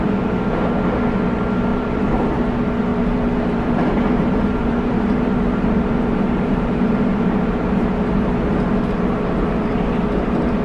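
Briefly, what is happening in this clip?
JR Kyushu 811 series electric train running at a steady speed, a continuous rolling rumble with several steady humming tones over it.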